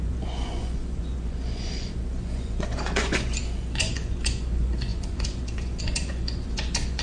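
Light metallic clicks and taps, a run of them from about two and a half seconds in, as a small handwheel and screw shaft on a lathe compound part are handled by hand, over a steady low hum.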